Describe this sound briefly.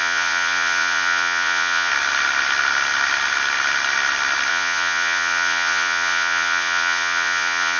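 Challenger II ultralight's pusher engine running steadily in flight, mixed with wind rush on a wing-mounted camera.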